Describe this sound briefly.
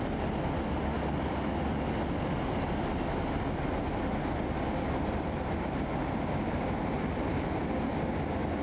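Wave-piercing catamaran fast ferry's diesel engines and waterjets running at speed: a loud, steady rumble with a thin constant hum through it, mixed with the rush of the churning wake.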